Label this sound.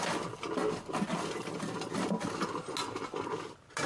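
frying pan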